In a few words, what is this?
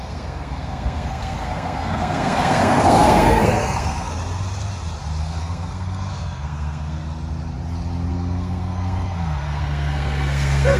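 motorcycle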